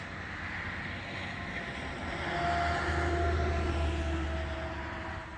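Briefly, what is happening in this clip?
A road vehicle passing close by.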